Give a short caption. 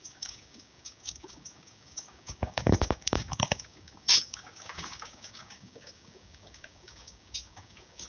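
Scattered light clicks, scratches and knocks of young rat pups scrambling over a plastic cage shelf and wire bars.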